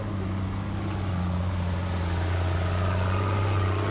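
Engine of a 4x4 off-road vehicle running steadily as a deep, even drone, getting a little louder near the end.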